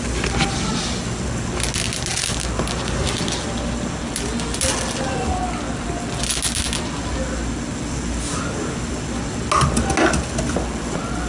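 A kitten batting a small cat toy around, the toy clinking and rattling in several short bursts of quick clicks; the loudest come near the end.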